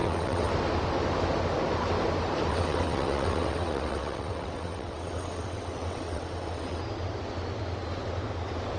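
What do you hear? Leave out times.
CFR 060-DA (LDE2100) diesel-electric locomotive's Sulzer engine running with a steady low hum as it moves slowly.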